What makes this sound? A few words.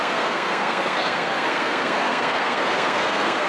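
ocean surf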